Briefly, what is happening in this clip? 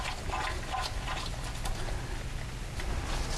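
Light, irregular metallic clicking and ticking as a steel exhaust stud is turned in by hand, threading into a helicoil insert in the exhaust manifold flange.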